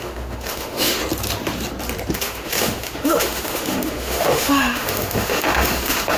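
Cardboard headset box being handled and pried open: scattered taps, knocks and scrapes of the box and its sleeve, with faint murmured voices.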